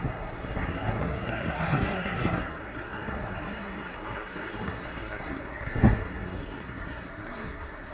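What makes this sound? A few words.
wind noise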